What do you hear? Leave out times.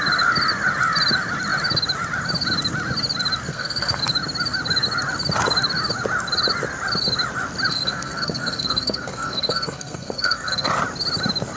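A horse's hoofbeats thudding softly on sand arena footing as it canters and trots.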